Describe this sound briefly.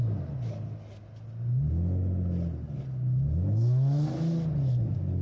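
Nissan 350Z's 3.5-litre V6 heard from inside the cabin, revving up and falling back again and again as the rear-wheel-drive car slides sideways through deep snow.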